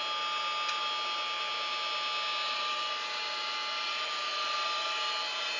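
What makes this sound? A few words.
hair dryer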